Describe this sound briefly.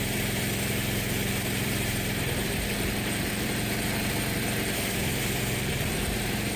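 Pressure washer running steadily while it sprays water over an engine bay.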